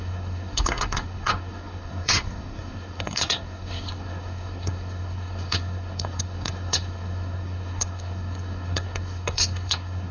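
Irregular light clicks and taps, a few in quick clusters, as gloved hands handle adhesive letter stencils on a wine glass. A low steady hum runs underneath.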